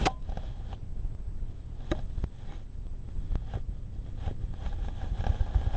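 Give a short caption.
A weasel scratching and rustling about in a tent-style hunting blind.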